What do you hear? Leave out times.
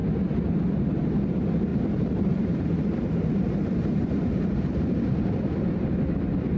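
Automatic car wash machinery running, heard from inside the car as a loud, steady, low rumbling noise.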